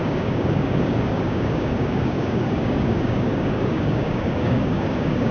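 Steady hiss of room noise, with faint scratches of chalk on a blackboard as arrows are drawn.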